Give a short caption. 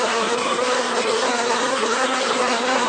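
Many honeybees buzzing in flight around beehive entrances, a dense steady hum, typical of young bees making their orientation flight.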